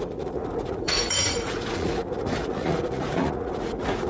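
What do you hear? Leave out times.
Kitchen utensils being handled and set down.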